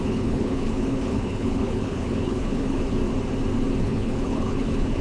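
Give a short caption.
Bus engine running with a steady hum, heard from inside the passenger cabin, as the bus starts to pull away from the stop.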